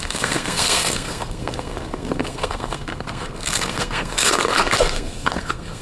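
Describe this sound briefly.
Baseball card pack wrappers crinkling and tearing as packs are drawn from the hobby box and one is ripped open by hand, in irregular flurries of rustling.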